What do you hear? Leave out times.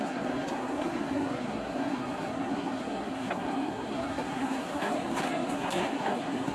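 JCB 3DX backhoe loader's diesel engine running steadily under hydraulic load while the backhoe digs and loads soil.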